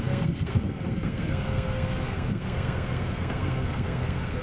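Diesel engine of a tracked hydraulic excavator running steadily under load as it digs and lifts its bucket, with a faint steady whine above the rumble.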